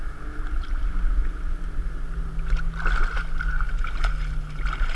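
A hooked carp splashing and thrashing at the surface at the water's edge, the splashes starting about three seconds in, over a steady low rumble.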